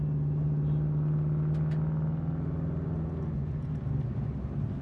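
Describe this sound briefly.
Rally car's engine running steadily, heard from inside its stripped cabin as a loud, even drone while it moves slowly in traffic.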